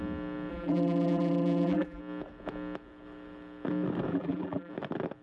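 Loud electric buzz with many overtones that cuts in and out abruptly several times. In the second half it gives way to a rougher, crackling noise.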